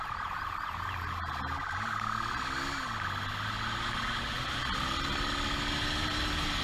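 Motorcycle engine running hard during a pursuit, its pitch rising and falling several times, with wind rush on the microphone and a siren sounding over it.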